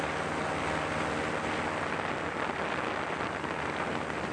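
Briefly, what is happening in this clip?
Motor paraglider's engine running steadily in flight, under heavy wind rush on the microphone.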